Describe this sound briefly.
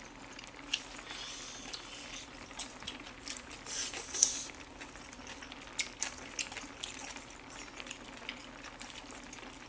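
Close-miked eating sounds: wet chewing and sucking on boiled samgyetang chicken meat, with small chopstick and bowl clicks scattered throughout.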